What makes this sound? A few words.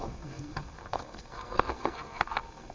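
clicks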